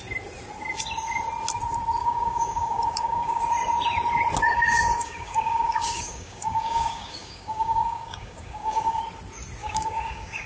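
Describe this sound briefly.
Wild birds chirping in forest, with scattered high short chirps.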